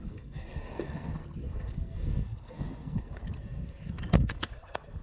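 Wind buffeting the microphone over water lapping at a concrete boat ramp, with a short cluster of sharp knocks about four and a half seconds in.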